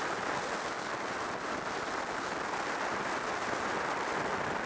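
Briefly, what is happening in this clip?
Steady wind rush and road noise of a motorcycle cruising at highway speed, heard through a helmet-mounted camera's microphone.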